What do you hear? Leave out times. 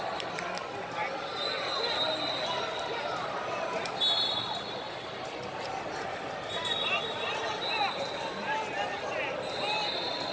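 Wrestling-arena crowd noise: constant babble and shouting voices.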